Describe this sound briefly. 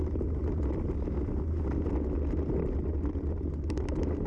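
Steady low rumble of wind buffeting the microphone of a camera on a bicycle, mixed with the bike's tyres rolling over grass and a dirt trail at speed.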